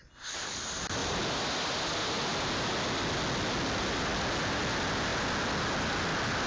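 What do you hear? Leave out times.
Model rocket lift-off heard from a camera riding on the rocket.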